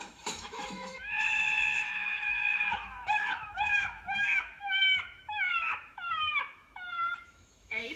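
A goat screaming, played through a laptop's speakers: one long call about a second and a half long, then a quick run of about eight shorter calls, each dropping in pitch at its end.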